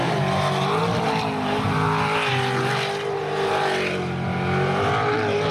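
Jet sprint race boat's engine running hard at high, nearly steady revs, with a slight dip and recovery in pitch midway.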